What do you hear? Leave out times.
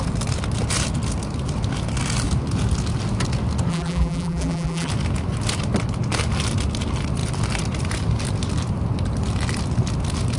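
E5 series Shinkansen heard from inside the passenger cabin as the train pulls out of the station and gathers speed.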